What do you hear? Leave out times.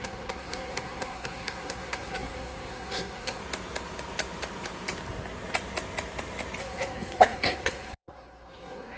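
A domestic cat vocalizing.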